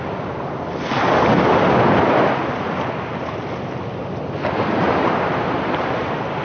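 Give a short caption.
Small waves breaking on a pebble beach.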